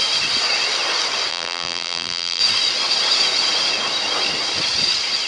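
Steady outdoor hiss, with faint handling noise as a spinning reel is wound in to bring up a small hooked fish.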